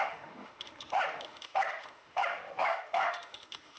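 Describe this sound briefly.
Illyrian Shepherd puppy barking six sharp times in quick succession while play-fighting with a littermate.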